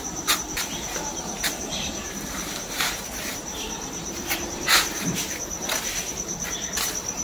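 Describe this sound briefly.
A steady high-pitched insect trill.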